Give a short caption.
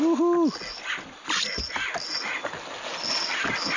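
Wind and water noise with scattered knocks and handling sounds.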